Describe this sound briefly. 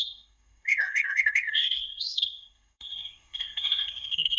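A male white-rumped shama (murai batu) singing a run of short whistled phrases with short pauses between them.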